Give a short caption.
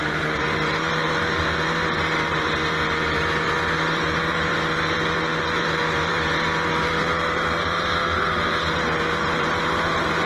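Polaris two-stroke snowmobile engine running at a steady trail cruise, heard from the rider's own sled, with track and snow noise beneath it. The engine note holds nearly constant, shifting only slightly in pitch.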